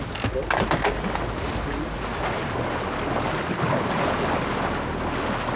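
Wind and sea washing past a sailing yacht under way, a steady rushing noise. A few short sharp clicks sound about a second in.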